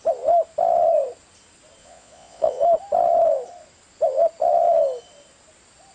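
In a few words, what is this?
dove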